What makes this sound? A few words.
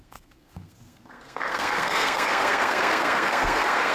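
applause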